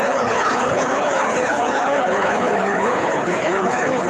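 Crowd chatter: many people talking at once close around the microphone, a dense mix of overlapping voices with no single voice standing out.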